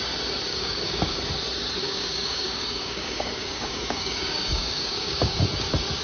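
Sausages and their fat sizzling in a frying pan on the stove, a steady hiss, with a few light clicks and taps scattered through it.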